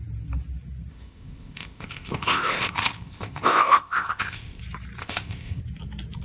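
Crunching and crinkling as something is handled by hand, with scattered small clicks and taps. Two longer rustling crunches come in the middle, and a sharp click follows.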